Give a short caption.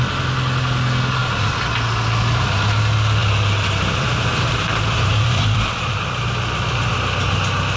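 USPS Grumman LLV mail truck's engine running as it drives up the street and pulls up close.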